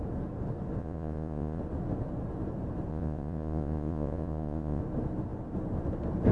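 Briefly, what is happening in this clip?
Onboard running sound of a Yui Rail 1000-series straddle monorail car with Hitachi IGBT VVVF drive. There is a steady rumble.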